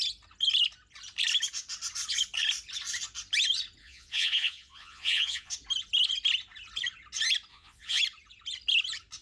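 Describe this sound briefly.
Lovebirds chattering as they doze side by side: a continuous stream of quick, high chirps and squeaks.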